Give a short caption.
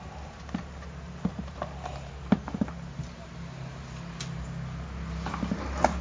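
Scattered sharp clicks and taps of wires, connectors and a plastic motorcycle tail light housing being handled, over a low background rumble of road traffic that swells and fades several times.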